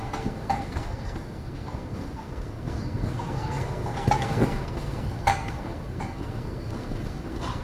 Vissershaven, Den Haag, Nederland - Wind blowing through 'The Hague Beach Stadium'
A stormy wind blowing through a deserted Beach Stadium in Scheveningen. The sound was more spectacular and diverse on a few other spots but I don't have the right equipment for that kind of wind.
Binaural recording.
Den Haag, Netherlands, 11 July 2016, ~21:00